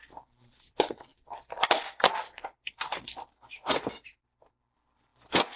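Clicks and knocks of a hard plastic lockbox case being handled and opened, a quick run of sharp taps from about a half to four seconds in, then a louder clatter near the end.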